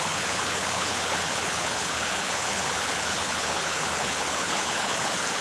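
Mountain stream running over boulders in small cascades: a steady, even rush of water.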